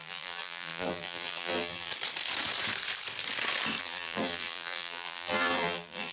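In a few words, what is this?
plastic wrap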